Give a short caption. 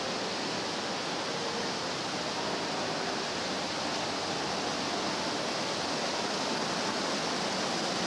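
Indoor fountain.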